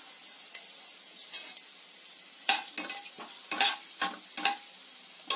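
Whole spices sizzling softly in hot ghee in a pressure cooker. About halfway in, a perforated metal ladle stirs them, scraping and clinking against the pot several times.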